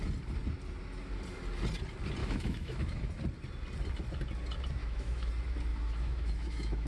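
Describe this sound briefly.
Off-road vehicle crawling along a rough dirt trail: a steady low engine rumble, with irregular knocks and rattles as it rolls over bumps and ruts.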